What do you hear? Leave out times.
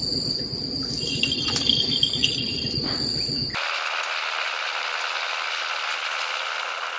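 A steady chorus of insects calling, heard as a continuous high buzz over a low background rumble, with a few faint clicks.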